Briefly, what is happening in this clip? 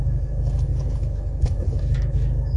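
Ford Ranger's 2.3 L four-cylinder engine running through a Thrush glasspack muffler, heard from inside the cab as a steady low drone, with keys jangling on the ignition.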